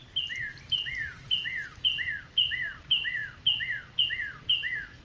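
A songbird singing: one rising whistle, then a two-note phrase, a short high note and a falling slur, repeated about nine times at roughly two a second.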